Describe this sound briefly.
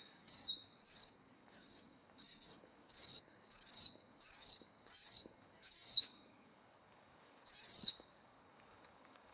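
A series of about twenty high, whistle-like calls, each a short note that bends and drops in pitch.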